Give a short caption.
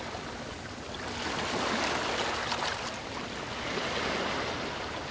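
Small ocean waves breaking and washing up a sandy beach.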